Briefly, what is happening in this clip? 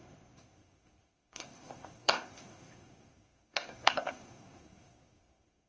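Plastic makeup compact being handled.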